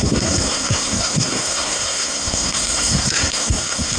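Battered shrimp fritter deep-frying in hot oil: a steady sizzle, with a few light knocks and clicks of a metal spoon in the pan.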